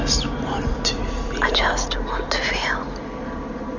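Several whispering voices overlapping in a layered collage, breathy and hissing, with no clear words, over a low steady hum.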